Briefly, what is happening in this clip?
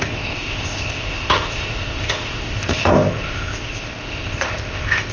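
Handling noise from unboxing a plastic-wrapped metal award plaque: scattered knocks and clicks from the plaque and its box, with crinkling of the plastic film.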